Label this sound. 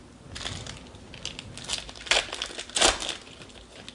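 foil wrapper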